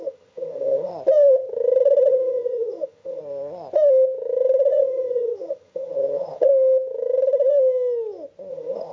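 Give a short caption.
White, red-eyed (albino) puter, a domestic Barbary dove, cooing nonstop.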